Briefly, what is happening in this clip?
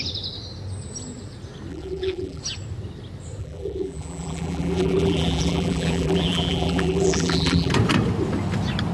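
Outdoor ambience of birds chirping and calling, many short high calls over lower repeated calls.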